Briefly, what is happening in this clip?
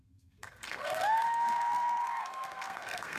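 An a cappella group's last held chord fading out.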